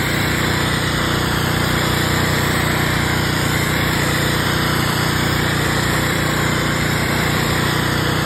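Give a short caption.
Pressure washer running steadily under load, its engine and pump humming at a constant speed, with the hiss of the wand's water stream hitting wet concrete.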